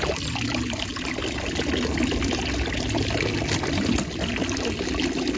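Spring water running and pouring steadily, with a single sharp knock about four seconds in.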